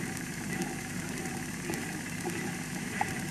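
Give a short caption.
A steady low mechanical rumble, like a motor running, with a few faint ticks.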